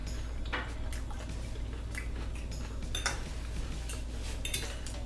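A metal fork scraping and clicking against a plate as a taco is cut: a handful of short, separate scrapes and clicks over a steady low hum.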